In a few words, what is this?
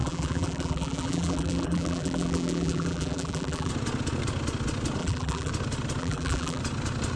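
dirt bike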